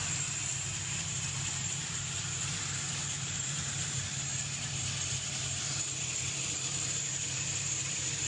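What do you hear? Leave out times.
Procharger D1-supercharged 363 cubic-inch V8 with a solid roller cam, idling steadily in a Fox-body Mustang.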